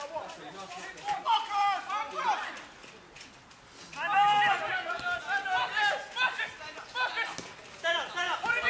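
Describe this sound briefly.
People's voices talking, the words not made out, through most of the clip, with a couple of short lulls.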